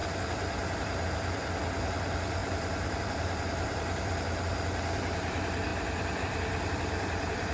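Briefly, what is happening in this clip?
Cummins QSX15 diesel engine of an Ingersoll Rand 1300WCU towable air compressor running steadily with a deep hum.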